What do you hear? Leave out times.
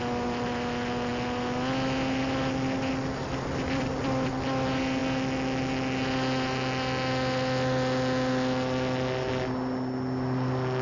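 Techone Air Titan RC plane's electric motor and propeller, heard through the camera on the airframe.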